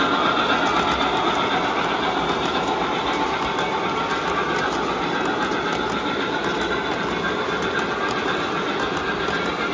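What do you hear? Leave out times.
O-scale model train cars, a string of loaded coal hoppers, rolling over three-rail track with a steady rumble and clatter.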